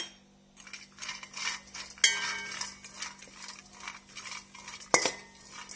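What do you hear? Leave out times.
Steel spatula stirring raisins and ghee in a stainless steel pan: metal scraping on metal, with sharp ringing clinks when the spatula strikes the pan.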